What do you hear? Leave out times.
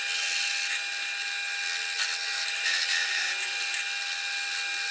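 Drill press spinning a small abrasive disc on a bolt, grinding the edge of a steel flat bar held against it: a steady high motor whine over a grinding hiss.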